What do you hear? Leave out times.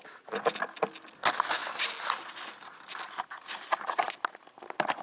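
Handling noise as the camera is picked up from dry grass and fumbled.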